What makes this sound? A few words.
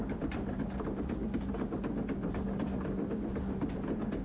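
log flume lift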